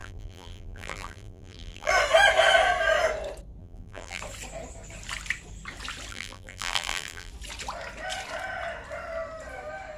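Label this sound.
rooster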